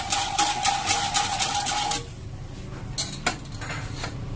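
A wire whisk beating quickly in an aluminium saucepan, rattling against the metal at about four to five strokes a second as evaporated milk is whisked into a butter-flour roux for a white sauce. The whisking stops about two seconds in, leaving a few light knocks.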